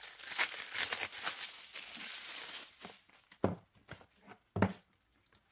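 Packaging crinkling and tearing as it is pulled open, then two dull thumps about a second apart; near the end a voice starts humming softly.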